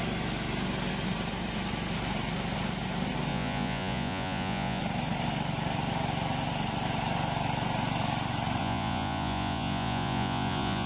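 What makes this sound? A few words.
lawn mower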